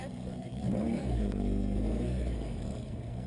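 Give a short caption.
A car engine idling steadily, with brief indistinct voices. Two short low rumbles.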